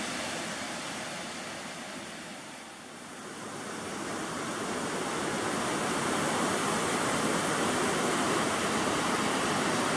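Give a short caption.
Waterfall pouring down a narrow rock cleft.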